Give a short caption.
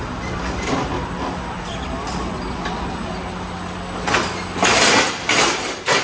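Forklift loading pallets.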